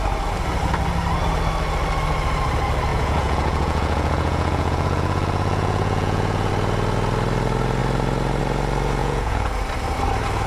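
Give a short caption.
Royal Enfield Interceptor 650's parallel-twin engine through AEW TE101 aftermarket exhausts, riding under acceleration.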